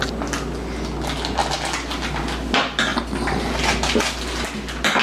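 Plastic wrap crinkling and rustling as a frozen tilapia fillet is unwrapped by hand, with two sharper clicks about three seconds and five seconds in, over a low steady hum.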